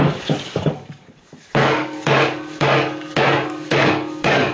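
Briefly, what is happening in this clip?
Rubber hammer knocking the shaft assembly out of a Miele washing machine's stainless steel drum. A few light taps come first.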